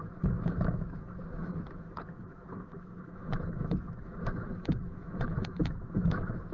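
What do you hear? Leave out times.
Outrigger canoe paddle strokes.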